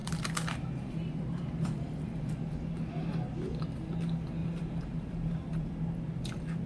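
A hard corn taco shell crunching as it is bitten, a quick cluster of crunches in the first second, then chewing with a few scattered crunches and another cluster near the end. A steady low hum runs underneath.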